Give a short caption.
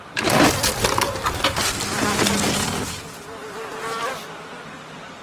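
A baby dragon hidden under wooden debris making a buzzing, trilling chirr, along with sharp knocks and clatter of wood as boards are pulled aside.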